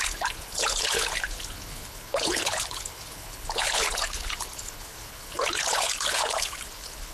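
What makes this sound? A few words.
water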